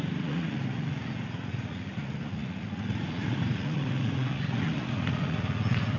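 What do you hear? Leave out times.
Steady low engine drone.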